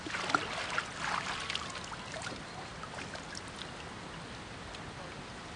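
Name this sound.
fish splashing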